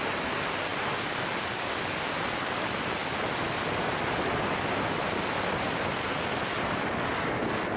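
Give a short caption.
Firecrackers packed inside a burning Ravana effigy going off in a loud, dense, unbroken crackle of bangs.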